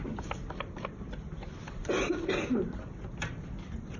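Repeated light, rapid scratches of a tool scoring soft clay coils, to roughen them before they are joined with slip. A brief cough about two seconds in is the loudest sound.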